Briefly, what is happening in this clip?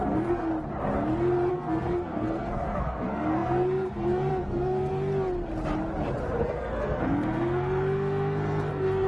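Rear-wheel-drive Subaru Impreza's swapped Honda K-series four-cylinder engine revving up and down as the car drifts.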